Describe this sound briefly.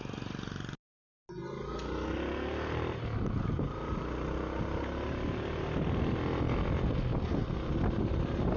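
Motorcycle ride.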